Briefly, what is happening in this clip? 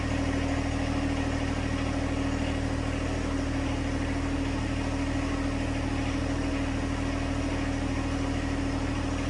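John Deere 1025R compact tractor's three-cylinder diesel engine idling steadily.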